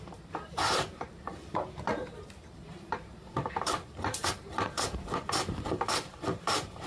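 Raw potato being pushed over a wooden julienne slicer's metal blade, each stroke a short rasping scrape. A few spaced strokes at first, then quickening to about three strokes a second from a little past halfway.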